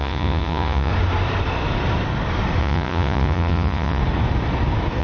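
Small-displacement motorcycle riding along at steady speed: engine drone under a steady rush of wind noise on the microphone.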